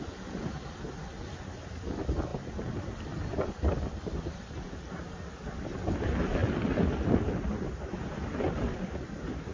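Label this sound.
wind noise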